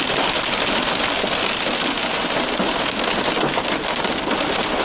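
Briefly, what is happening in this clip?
Steady rain, with many separate drops tapping against window glass.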